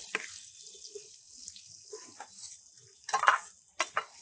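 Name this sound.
frying onions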